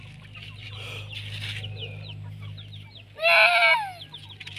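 Chickens clucking, with many short, high, falling peeps throughout, over a steady low hum. One loud cry about three and a half seconds in lasts just over half a second.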